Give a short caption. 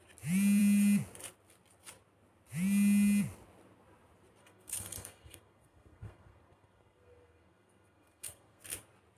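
Papery red-onion skin being peeled and picked off with a small kitchen knife and fingers: scattered light clicks and crackles.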